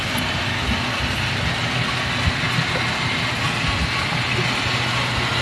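Ford F-450 bucket truck's engine idling steadily, with uneven low thumps over the hum.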